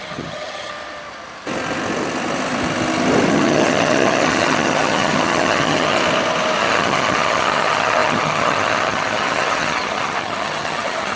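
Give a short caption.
Heavy diesel machinery working on a maize silage clamp.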